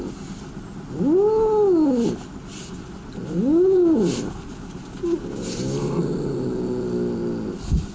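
An angry domestic cat yowling. Two long wails each rise and fall in pitch, about a second and a half and three and a half seconds in, followed by a lower, steadier moan. A short soft thump comes near the end.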